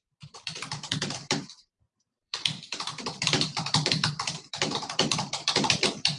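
Fast typing on a computer keyboard: a short burst of keystrokes, a pause of under a second, then a long unbroken run of rapid keystrokes.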